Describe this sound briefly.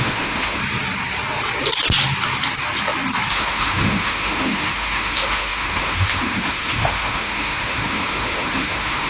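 Eating sounds: chewing and wet mouth noises over a steady hiss.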